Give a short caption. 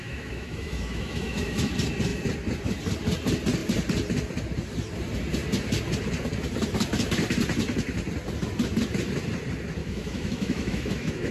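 Metro-North electric multiple-unit commuter train running past the platform, a loud rumble with rapid wheel clicks over the rail joints.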